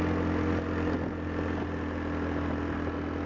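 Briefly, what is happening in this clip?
ATV engine running steadily while riding a dirt road.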